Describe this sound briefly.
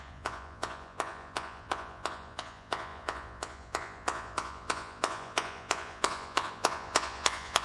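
Single sharp claps in a steady beat, speeding up and growing louder throughout.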